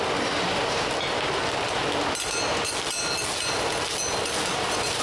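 Egg sizzling on a hot steel flat-top griddle while two metal spatulas scrape and clack against the plate, with a few sharp clinks around the middle.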